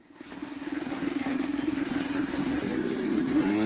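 Honda CBR600 supersport motorcycle's inline-four engine running at high revs on the track, fading in over the first second to a loud, steady note. About three seconds in its pitch dips and climbs again, as at a gear change.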